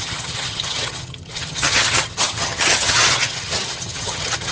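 Tissue paper rustling and crinkling as it is pulled away by hand. It is louder for a couple of seconds in the middle.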